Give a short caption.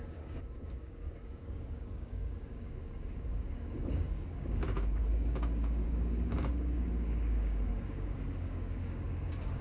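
Interior noise on the upper deck of a moving double-decker bus.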